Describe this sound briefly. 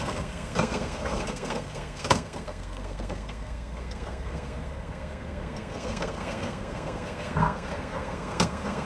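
Komatsu D65P bulldozer's diesel engine running steadily.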